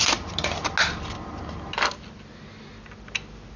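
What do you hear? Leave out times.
Scissors snipping and a plastic battery blister pack crackling as it is cut open, a run of sharp crackles and clicks.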